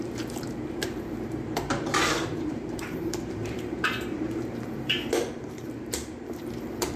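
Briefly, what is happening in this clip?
A hand works raw chicken pieces through thick wet batter in an aluminium roasting pan, with irregular clicks and knocks against the metal pan over a steady background hum.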